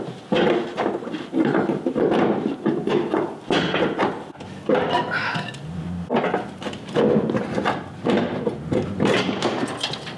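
Irregular knocks and metal clanks of tools working a seized leaf-spring eye bolt out of its bushing, with a socket extension and wooden block set against the bolt end; the sharpest knock comes about four and a half seconds in.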